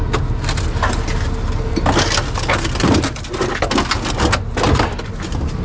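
Stainless steel panels knocking and clattering against each other and the metal tray as they are lifted and stacked, several sharp clanks in the second half. A vehicle engine runs steadily underneath.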